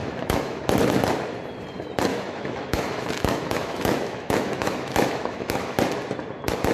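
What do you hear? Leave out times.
Many fireworks going off at once: a dense, unbroken run of bangs and crackles from bursting shells and firecrackers, with a faint whistle a couple of times.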